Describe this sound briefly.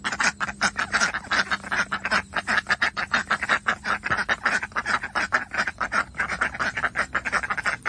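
Domestic duck quacking in a long, rapid run of loud calls.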